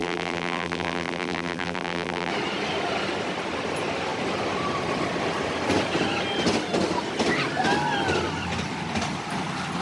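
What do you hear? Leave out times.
Amusement-park ride cars running on a steel track: a steady rumble of wheels on rail.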